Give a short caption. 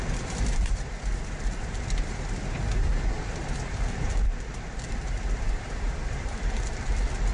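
Car driving along: a steady low rumble of engine and tyre noise, with a few brief louder bumps.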